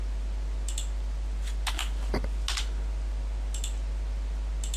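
A few scattered, faint clicks of a computer mouse and keyboard, about six in all, over a steady low hum.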